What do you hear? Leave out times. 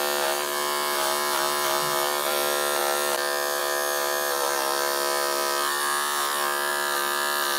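Electric grooming clippers running steadily as they shave a dog's paw pads, a constant buzz whose pitch dips slightly now and then.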